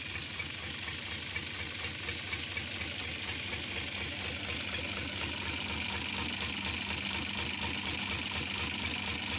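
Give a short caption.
Hino H07C inline-six diesel engine running out of the vehicle, idling with a steady rhythmic clatter.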